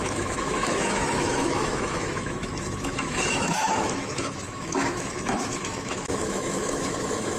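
A ladle stirring thick, bubbling chana curry in an aluminium pressure-cooker pot, scraping through the chickpeas and knocking against the pot's side a few times, over a steady hiss.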